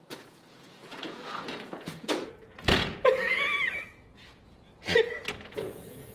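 Steel door of a tall Husky tool-storage locker shut with a thunk about three seconds in, followed by a second knock and, near the end, a lighter knock as the door is handled again.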